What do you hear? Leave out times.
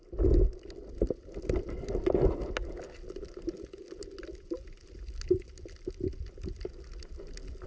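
Muffled water sounds heard through an underwater camera.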